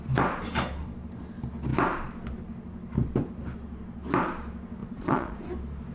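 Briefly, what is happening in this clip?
Chef's knife slicing through a zucchini and knocking on a plastic cutting board.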